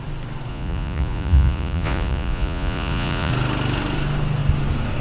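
Street traffic noise, a motor vehicle engine running as a steady low hum, with a sharp click about two seconds in.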